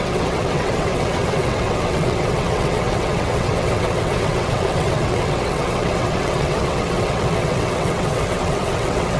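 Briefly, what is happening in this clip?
Tractor-driven grain auger running steadily as grain pours from a tipping truck box into its hopper.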